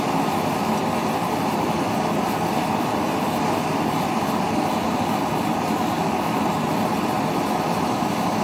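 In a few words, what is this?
propane forge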